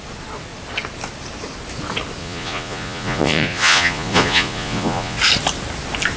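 A person eating a forkful of ravioli close to the microphone: quiet at first with a few faint clicks, then chewing and mouth noises from about halfway through, with a few sharper, louder ones.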